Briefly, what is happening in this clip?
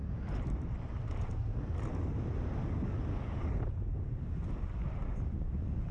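Canyon Sender downhill mountain bike at race speed on a dry dirt trail: a steady rumble of knobby tyres, with frequent sharp knocks and rattles from the bike as it hits roots and bumps. Heavy wind rushes over the camera microphone.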